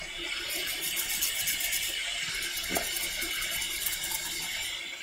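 Toothbrush scrubbing a hard-drive circuit board wet with isopropyl alcohol: a steady, rapid wet scratching of bristles over the board as the flux is cleaned off.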